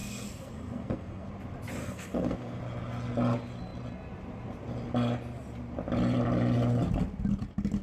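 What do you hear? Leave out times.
City bus diesel engine running steadily, with short bursts of hissing air and several sharp knocks.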